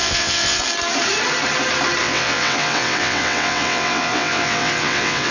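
Crackling and spitting of the inline welding arc sealing the seam of a roll-formed rack beam. It stops suddenly about half a second in, and the roll forming machine is left running with a steady mechanical hum and drone.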